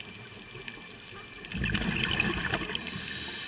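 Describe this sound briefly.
Scuba regulator exhaust bubbles rumbling and gurgling past an underwater camera housing, one loud burst with each exhalation.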